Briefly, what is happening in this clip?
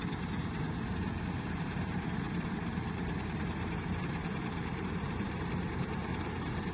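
New Holland 8070 combine harvester running while it cuts and threshes standing wheat: a loud, steady engine and machinery drone that holds level throughout.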